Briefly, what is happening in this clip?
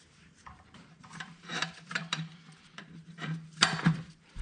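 A small engine's fuel tank and metal mounting bracket being pushed into place by hand: scattered light knocks, clicks and rubbing.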